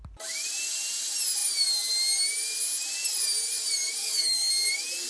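Makita trim router running at high speed, a loud high whine whose pitch wavers up and down as its bearing-guided bit cuts peroba rosa wood; it starts about half a second in and stops near the end.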